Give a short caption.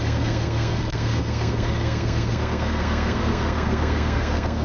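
A motorboat's engine running steadily at speed, with wind on the microphone and water rushing past the hull.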